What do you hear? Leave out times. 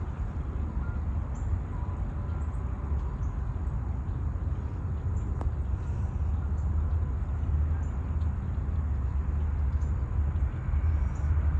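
Early-morning rural ambience: a steady low rumble.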